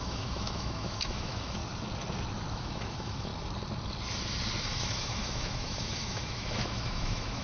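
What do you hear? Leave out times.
Baby back ribs sizzling on foil on a gas grill.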